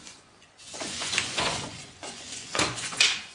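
Sawn juniper boards clattering and scraping against one another and a wooden workbench as they are shifted by hand, with a few sharper wooden clacks near the end.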